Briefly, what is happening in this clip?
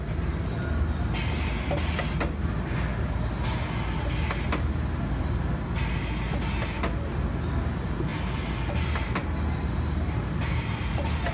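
STEEN ST 828 drumstick skinner and poultry processing line machinery running steadily.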